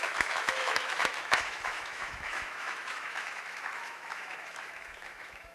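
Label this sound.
applause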